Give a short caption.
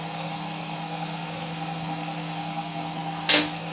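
Soap plodder running steadily, its electric motor driving the screw that pushes soap chips through a perforated plate to knead them into an even paste: a continuous machine hum with a low tone.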